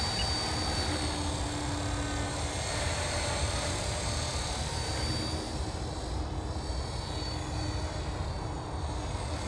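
Align T-Rex 450 electric RC helicopter in flight: the steady high whine of its brushless motor and gears over the whir of the rotors. It grows a little fainter between about five and eight seconds in, as the model flies farther off.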